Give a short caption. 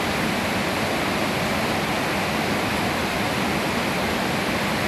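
Steady rain falling: an even hiss with no single drops standing out, unchanging throughout.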